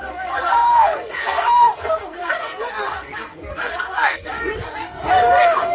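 Several people talking over one another at once, an excited jumble of overlapping voices.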